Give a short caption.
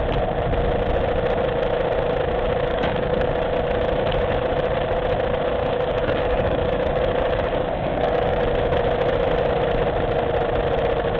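Motorcycle engine running at a steady cruising pitch that shifts only slightly, heard from the bike's onboard camera over heavy wind and road noise.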